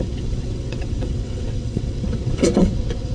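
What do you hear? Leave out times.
A few metal clicks and clinks as brackets are fitted to a GM power steering pump, under a steady low hum.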